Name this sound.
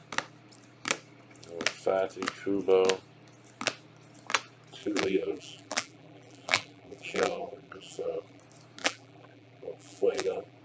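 card holders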